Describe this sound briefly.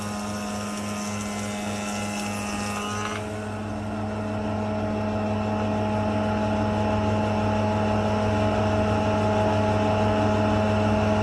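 Spindle moulder running with a steady motor hum and the noise of timber being cut as it is fed past the cutter.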